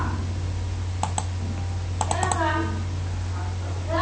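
Computer mouse clicking: two sharp clicks a little over a second in, then a quick run of four clicks about a second later, over a steady low hum.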